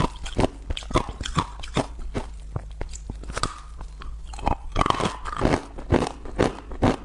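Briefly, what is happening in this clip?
Hard, frosted ice bitten and chewed close to a clip-on microphone.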